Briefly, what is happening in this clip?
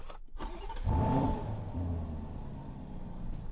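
Lamborghini Urus twin-turbo 4.0-litre V8 being started from the centre-console start button: a few clicks.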